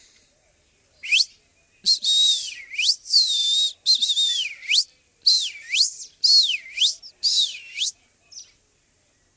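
Indian ringneck parakeet whistling: a run of about eight loud swooping whistles, each dipping and rising in pitch, starting about a second in.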